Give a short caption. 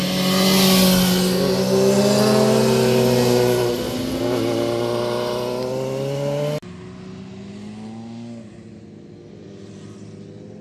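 Sport motorcycle engines passing through a bend, their pitch rising and falling as they accelerate.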